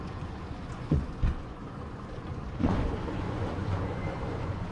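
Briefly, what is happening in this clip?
Steady rumble of a moving vehicle with wind noise on the microphone.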